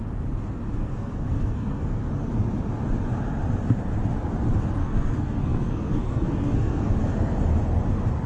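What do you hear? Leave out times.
Outdoor background noise.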